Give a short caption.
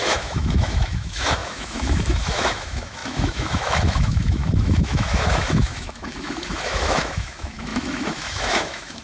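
Wind rumbling on the microphone, with repeated short splashes and swishes from wading and groping by hand in a muddy rice-field ditch and its wet grass.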